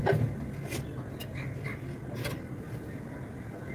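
Steel kitchen utensils clinking: one sharp knock of a steel plate against a steel bowl about a third of a second in, then a few faint clinks and scrapes as a spoon works soaked sabudana and grated potato in the bowl.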